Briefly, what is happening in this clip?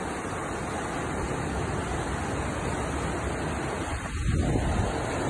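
Storm surf washing onto the beach, a steady rushing noise, with wind buffeting the phone's microphone.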